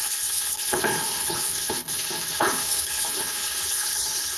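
Chopped onions sizzling in a little hot oil in a stainless steel pot, stirred with a wooden spoon that knocks against the pot a few times, most sharply about a second in and again a little past halfway.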